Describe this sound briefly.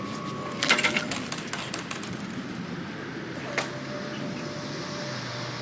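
Railway level-crossing barrier arms lowering.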